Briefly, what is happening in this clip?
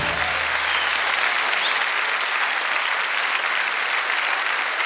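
Large theatre audience applauding.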